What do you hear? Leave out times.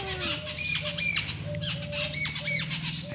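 Small birds chirping busily.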